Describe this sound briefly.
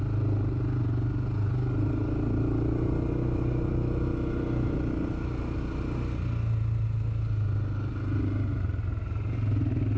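Honda 400EX-type sport quad's single-cylinder four-stroke engine running on a trail ride, its note rising and falling as the throttle is worked, with the machine rattling over the rough ground.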